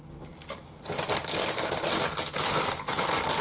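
Plastic food packaging crinkling and rustling as a hiyashi chuka noodle packet is opened and handled, a dense crackle that starts about half a second in.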